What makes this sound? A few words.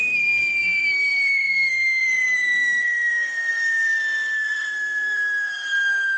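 firework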